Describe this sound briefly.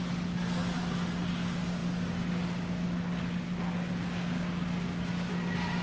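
Indoor ice rink background noise: a steady, loud rushing sound with a constant low hum underneath, unchanging throughout.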